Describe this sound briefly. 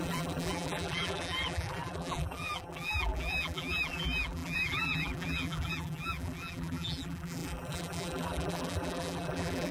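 Gulls calling over surf on the shore, with waves breaking in slow swells.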